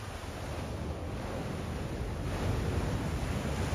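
A Mini Countryman ploughing through deep flood water, its wheels and bow wave sending water spraying and rushing. The splashing grows steadily louder as the car approaches and is loudest near the end.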